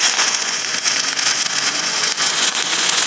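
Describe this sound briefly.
A few faint clicks.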